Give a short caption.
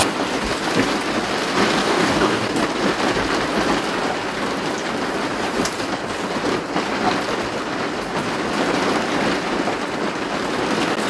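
Steady hiss of rain falling, with a few sharper ticks of single drops.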